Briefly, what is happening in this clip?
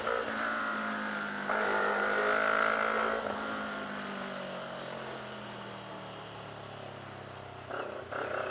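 CFMoto 400NK parallel-twin motorcycle engine under way in traffic, its note rising and falling with throttle and speed.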